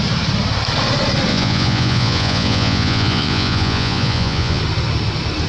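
A motor engine running steadily at idle: a low, even rumble.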